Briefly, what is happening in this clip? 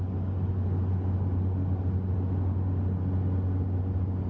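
Cabin noise of a Cessna 208B Grand Caravan in flight: its single Pratt & Whitney PT6A turboprop engine and propeller make a steady, loud drone with a strong low hum.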